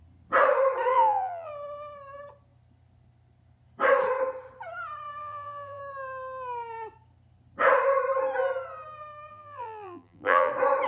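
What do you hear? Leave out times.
Dogs howling, a beagle and a Boston Terrier trying to copy it.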